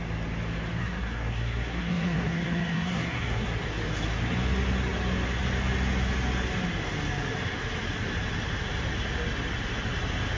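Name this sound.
vehicle engine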